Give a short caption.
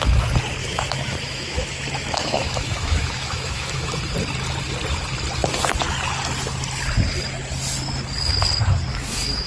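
Muddy rainwater flowing in a flooded drainage ditch: a faint, steady wash.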